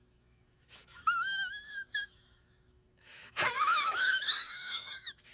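A man's high, wavering, wheezy whine made with the voice rather than words, coming in three bursts: a short one about half a second in, a longer and louder one a little past halfway, and another just before the end.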